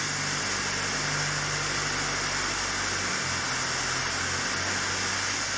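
Alimak raise climber running as it travels up the raise: a loud, steady hiss over a low motor hum that shifts in pitch a couple of times around the middle.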